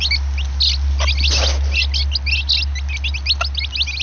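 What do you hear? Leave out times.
A brood of young chicks peeping rapidly and continuously as they feed on mealworms, with a few lower clucks from the mother hen.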